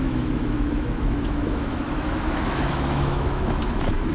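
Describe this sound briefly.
Electric scooter riding along a street, heard from its handlebars: a steady rumble of tyres on asphalt with a motor hum that drifts slightly in pitch as the speed changes.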